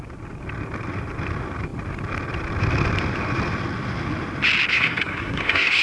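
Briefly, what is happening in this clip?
Wind buffeting the camera microphone.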